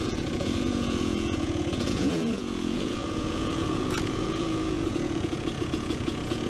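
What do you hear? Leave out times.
2001 KTM 300 EXC's two-stroke single-cylinder engine running under way, heard close up. The revs rise and fall with the throttle, and the note dips and picks back up a couple of times.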